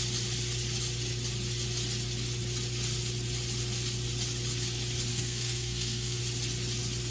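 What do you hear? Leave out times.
Sausage sizzling steadily in a frying pan.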